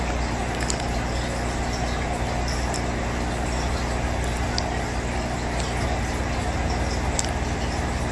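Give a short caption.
Aquarium equipment running: a steady low hum over an even faint hiss, with a few faint clicks.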